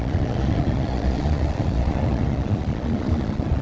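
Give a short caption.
Sea waves washing steadily under wind buffeting the microphone, with a low rumble throughout.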